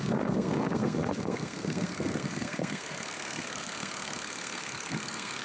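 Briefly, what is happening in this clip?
BMW 325 straight-six engine fitted with an LPG autogas conversion, idling steadily.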